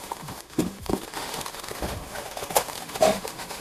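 Cardboard packaging being handled: rustling, scraping and irregular knocks as a wheel box's cardboard inserts are pulled out and moved, with a few sharper knocks.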